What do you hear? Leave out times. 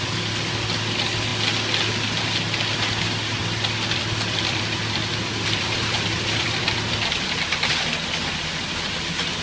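Ready-mix concrete truck's diesel engine running steadily, with a gritty hiss of wet concrete sliding off the chute and being raked.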